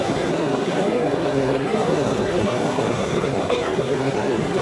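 Steady din of a busy exhibition hall. Over it is a faint high whine from the RC scale truck's hydraulic pump, in two stretches, about a second long near the start and again from about two seconds in, as the model's loader crane and stabiliser leg move.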